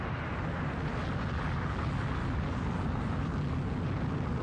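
Space Shuttle main engines firing on the launch pad during a main engine test: a steady, loud rocket-exhaust roar.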